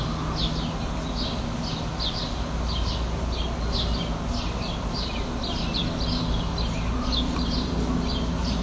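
A small bird chirping repeatedly, short high chirps about two or three a second, over a steady low hum.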